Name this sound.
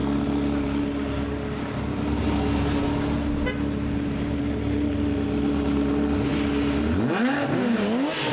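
car engine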